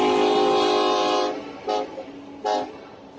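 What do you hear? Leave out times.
Norfolk Southern diesel locomotive's multi-chime air horn sounding as the train passes close by. Long blasts are broken by pairs of short toots, over the rumble of the passing train.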